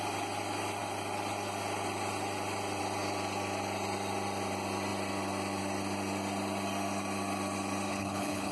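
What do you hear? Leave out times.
Wood-Mizer hydraulic portable bandsaw mill running steadily, its engine under load as the band blade saws through a log and blows out sawdust.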